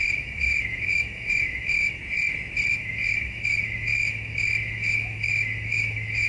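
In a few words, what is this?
cricket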